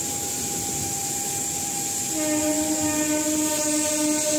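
A train's horn sounding: a steady pitched blast starts about two seconds in and holds, over the running noise of the moving train. A thinner high tone is heard before it.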